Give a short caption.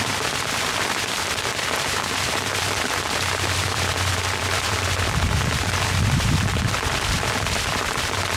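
Steady rain falling on bamboo leaves and the statue, a dense hiss full of small drop ticks.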